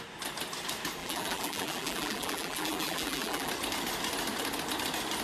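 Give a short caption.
A 7-line subway train of Kawasaki R188 cars running along the station platform.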